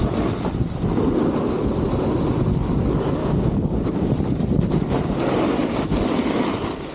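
Wind rushing over the microphone and a snowboard scraping and hissing over packed snow as it rides downhill, easing off near the end as the board slows.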